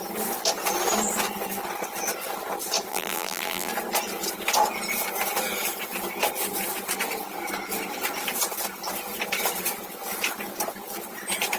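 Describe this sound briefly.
Bedding rustling as a white duvet is spread, smoothed and tucked around a mattress.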